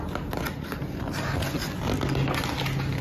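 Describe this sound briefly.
Pages of a paperback picture book being handled and turned.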